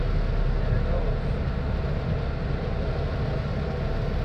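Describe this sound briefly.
Diesel engine of a heavy rotator tow truck running steadily under load while pulling a coach bus, heard from inside the cab as an even low drone.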